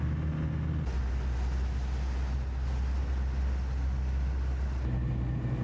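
Land Rover Defender's engine and road noise heard from inside the cab while driving, a loud steady low drone. The drone's pitch changes abruptly about a second in and again about five seconds in.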